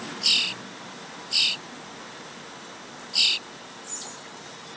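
Fledgling starling giving three short, harsh calls, the third after a longer pause, with a faint high chirp soon after, typical of a young bird's begging calls.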